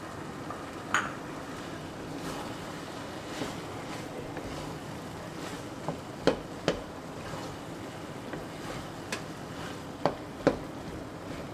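Spatula stirring chicken keema and peas in a kadai, mixing in freshly added coriander leaves, over a steady sizzle of frying. A few sharp knocks of the spatula against the pan stand out: one about half a second in, two close together midway, and more near the end.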